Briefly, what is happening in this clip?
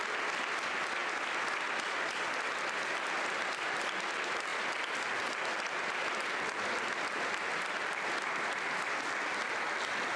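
Large audience applauding steadily in a standing ovation.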